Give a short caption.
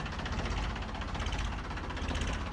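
Ford 3600 tractor's three-cylinder diesel engine running steadily through its original silencer, with no extra noise from the engine: the sound of a healthy, original engine.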